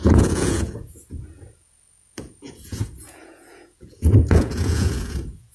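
Embroidery needle and thread pulled through fabric by hand, twice: each time a sharp tap as the needle goes through, then a rustle of about a second as the thread draws after it, with fainter scratches of thread on cloth in between.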